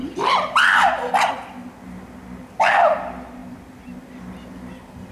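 Chimpanzees giving short, loud barking calls, about four in quick succession and one more about three seconds in, each falling in pitch.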